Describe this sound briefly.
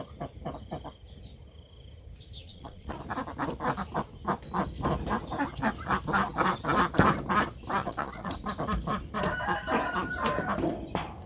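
A flock of penned laying ducks quacking in rapid, overlapping runs of calls.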